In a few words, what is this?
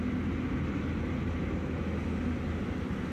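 siren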